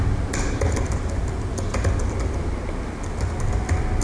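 Typing on a computer keyboard: faint, irregular key clicks over a low steady background rumble.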